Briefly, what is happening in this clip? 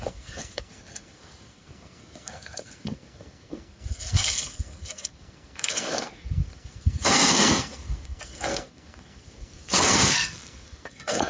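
Many light clicks and clinks in quick succession.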